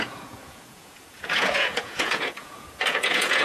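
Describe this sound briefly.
Metal hand tools clinking and rattling in three short bursts as an adjustable C spanner is picked up and handled.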